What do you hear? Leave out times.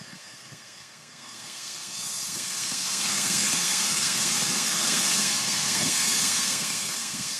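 Steam hissing from Santa Fe 3751, a 4-8-4 Northern steam locomotive.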